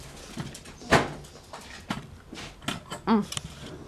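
A few knocks and clatters of things being handled, the loudest about half a second in, with a short pitched vocal sound near the end.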